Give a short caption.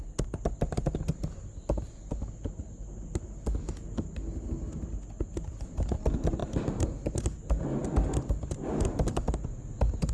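Typing on a computer keyboard: a fast, irregular run of key clicks with short pauses.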